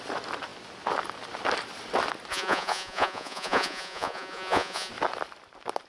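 A hiker's footsteps on the trail, a steady walking rhythm of about two steps a second, fading near the end.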